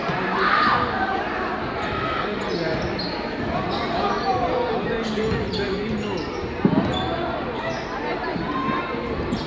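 A basketball dribbled on a hardwood gym floor during play, its bounces heard over the chatter of a crowd in a large gymnasium. One sharp loud hit comes about six and a half seconds in.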